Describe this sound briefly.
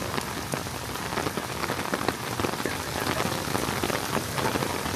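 Heavy rain pouring down in a steady, dense hiss of countless raindrops hitting the ground.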